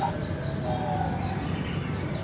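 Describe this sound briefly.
A caged white-eye singing.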